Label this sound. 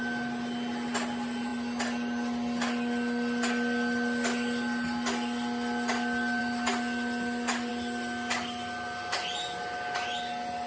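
machine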